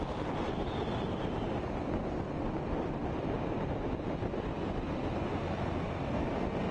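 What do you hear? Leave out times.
Heavy wind noise on the microphone of a camera riding on a Yamaha motorcycle at about 40–50 mph, with the bike's engine running steadily underneath.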